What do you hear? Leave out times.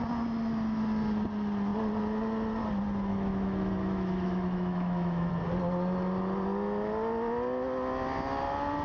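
Suzuki 1000 cc superbike engine at racing speed from onboard.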